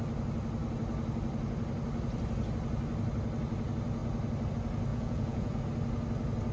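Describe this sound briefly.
Kenworth T680 semi-truck's diesel engine and road noise heard from inside the cab at highway speed.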